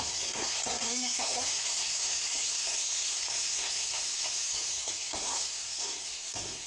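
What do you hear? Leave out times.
Ground onion-tomato gravy masala sizzling in hot oil and cumin in a non-stick kadhai while a spoon stirs it, knocking and scraping against the pan.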